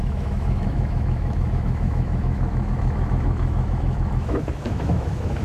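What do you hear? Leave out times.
A boat's engine running steadily with a low drone.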